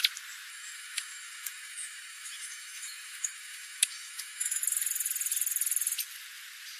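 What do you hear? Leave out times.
Small songbirds feeding on seed on gravel, dark-eyed juncos among them.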